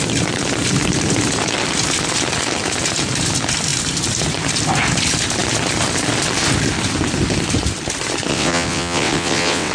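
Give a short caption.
Heavy rain pouring steadily, a dense patter of drops on hard surfaces.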